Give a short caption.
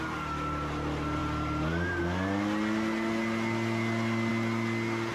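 Gas leaf blower running at high throttle.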